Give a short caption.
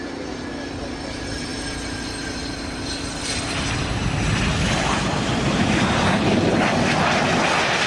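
Business-jet turbofan engines on the runway.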